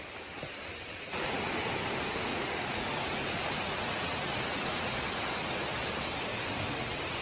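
Steady rush of a waterfall cascade: an even hiss that jumps abruptly louder about a second in, then holds.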